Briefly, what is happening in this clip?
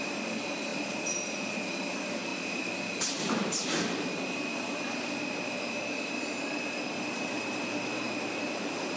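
Stretch film cast line running.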